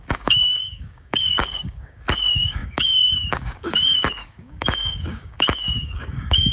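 Whistling firework cake firing shot after shot: each shot is a sharp report followed by a short high whistle, about ten in quick succession at roughly one to two a second, over a low rumble.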